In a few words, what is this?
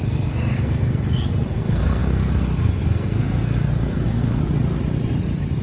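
motorcycle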